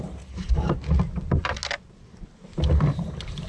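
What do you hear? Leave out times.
Handling noise on a fishing boat.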